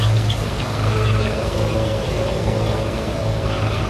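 Backyard chickens calling faintly: short high chirps now and then, and a couple of soft low clucks, over a steady low hum.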